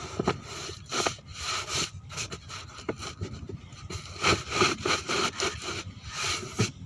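Thick plastic lay-flat irrigation pipe rustling and scraping in irregular bursts as it is worked onto a pump's metal outlet pipe by hand.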